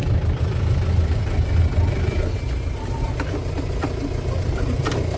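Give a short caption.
Car engine and road rumble heard from inside the cabin while driving slowly, a steady low drone.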